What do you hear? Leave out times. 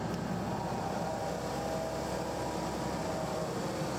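Cummins QSL9 six-cylinder diesel engine of a Sullivan 900CH portable air compressor running steadily and loudly.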